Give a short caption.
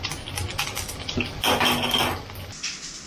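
Kitchen handling sounds: scattered light clinks and taps of chopsticks, plastic-wrapped meat packs and a seasoning shaker beside a frying pan.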